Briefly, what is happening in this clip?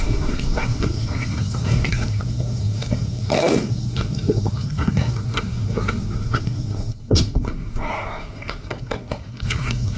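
A person eating close to the microphone: crisp, crunching bites and chewing.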